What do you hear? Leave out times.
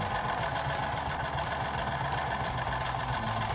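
Motorcycle engine idling steadily while the bike stands still.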